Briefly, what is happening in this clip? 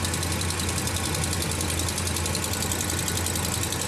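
Dodge Ram's Hemi V8 idling after a cold start, with a rapid, even ticking from the passenger side of the engine bay. The owner traces the tick to an exhaust manifold leak at broken manifold bolts.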